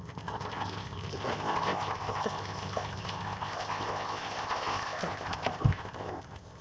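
Water splashing and trickling against a small boat, over a steady low hum, with one sharp knock about six seconds in.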